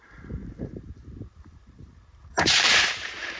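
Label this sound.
rifle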